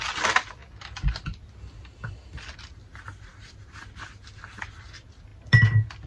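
Soft rustling and light tapping of hands handling and smoothing damp paper pages on a cutting mat, with a rustle in the first second and a short bump near the end.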